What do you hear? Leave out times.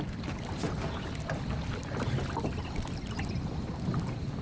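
Water lapping around a small boat, with scattered small splashes and knocks.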